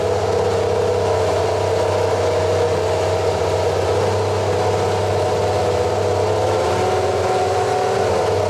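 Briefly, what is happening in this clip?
Minardi PS05 Formula 1 car's Cosworth V10 running during a warm-up. It gives two short throttle blips early on.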